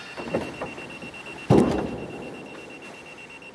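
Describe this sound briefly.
Altar bells rung at the elevation of the chalice.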